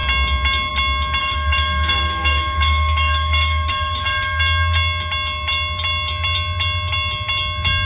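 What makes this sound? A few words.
crossing bell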